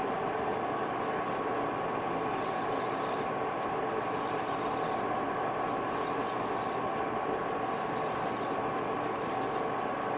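Metal lathe running with a steady whine while a taper is turned on a collet blank, the tool fed by hand on the compound slide; a hiss of cutting comes and goes in several stretches.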